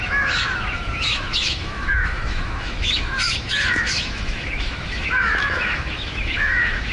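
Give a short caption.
Birds chirping and calling in open countryside, a steady run of many short calls throughout.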